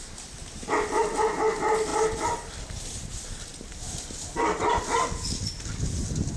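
An animal's high-pitched calls, twice: a longer pulsing one and a shorter one a couple of seconds later.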